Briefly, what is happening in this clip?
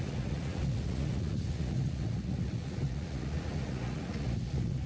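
Heavy ocean surf breaking on a rocky shore: a continuous, deep rumble of crashing waves and white water, with wind buffeting the microphone.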